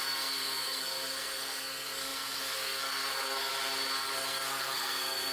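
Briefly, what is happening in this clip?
Electric RC helicopter (Align T-Rex 500 Pro fitted with an Align four-blade rotor head) in a steady hover, its motor, gears and rotor blades giving a constant hum with a high whine on top. It is running smoothly on its first hover with the new four-blade head.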